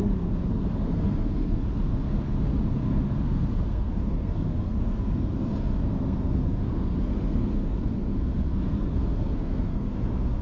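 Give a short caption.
Ford Ranger Raptor's twin-turbo V6 pulling.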